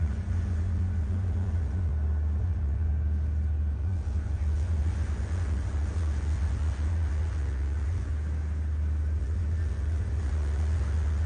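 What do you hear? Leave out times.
Boat engine running steadily, a constant low drone.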